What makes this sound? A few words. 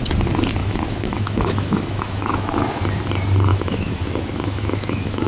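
cat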